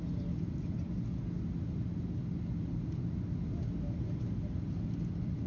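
Airliner cabin noise in flight: a steady low drone of jet engines and rushing air, with a constant low hum underneath.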